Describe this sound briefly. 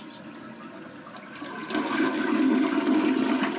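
Toilet flushing.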